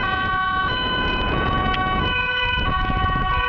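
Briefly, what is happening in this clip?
Dutch police car's two-tone siren, switching back and forth between two pitches.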